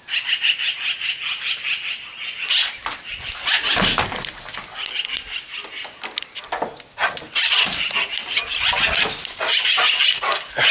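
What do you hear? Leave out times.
Magpies giving harsh, rapid rattling chatter in several loud bouts with short gaps between them: alarm and mobbing calls at a dog that has flushed their young.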